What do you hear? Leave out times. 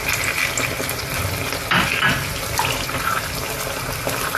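Chicken in a tomato masala sizzling in a stone-coated pan while yogurt is stirred in with a metal spoon.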